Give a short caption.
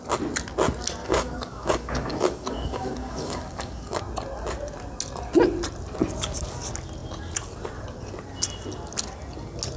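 Close-miked eating by hand: a person chewing rice and chicken curry.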